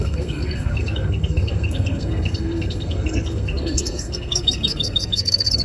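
European goldfinch singing: a run of quick twittering chirps that turns into fast, high trills near the end.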